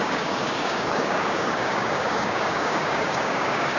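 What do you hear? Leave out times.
Steady rush of running water from a stream, an even hiss with no breaks.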